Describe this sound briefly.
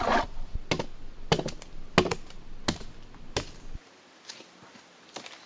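Sharp knocks and taps against a chicle-tree trunk from a tapper climbing with a rope and working the bark.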